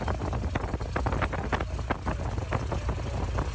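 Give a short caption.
Cessna 172SP's four-cylinder Lycoming engine running at low taxi power, heard inside the cabin as a loud, steady low drone.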